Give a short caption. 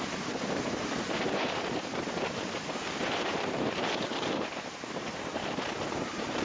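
Strong wind buffeting the microphone over breaking surf, a continuous loud rushing.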